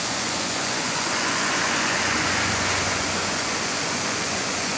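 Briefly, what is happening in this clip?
Steady rush of Ravana Falls, a large multi-tiered waterfall, its water pouring down over rock ledges.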